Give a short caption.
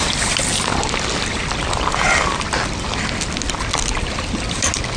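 Small waves lapping on a shingle shore under steady wind noise.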